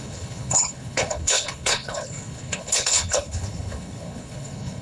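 Metal tools and engine parts clinking and knocking as a brush cutter engine is worked on by hand: a series of sharp clinks, a cluster in the first two seconds and another about three seconds in.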